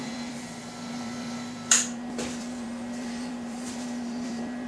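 A steady low hum with one sharp clack about two seconds in and a fainter tick just after, as hand tools and parts are handled on the milling machine table.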